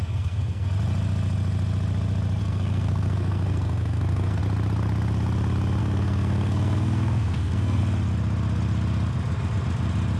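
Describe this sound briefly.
Harley-Davidson Forty-Eight's air-cooled 1200 cc V-twin running through Khrome Werks slip-on mufflers, heard from the rider's seat.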